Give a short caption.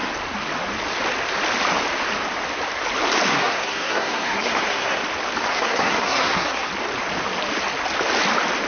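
Sea waves breaking and washing up on a beach.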